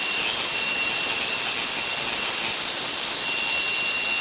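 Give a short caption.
Router on a shop-built router lathe, its bit cutting the corners off a spinning hexagonal wooden blank on the first pass: a steady high whine with a rough cutting noise.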